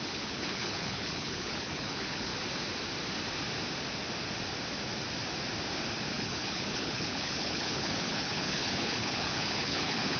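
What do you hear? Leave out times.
Heavy ocean surf breaking on a rocky shore.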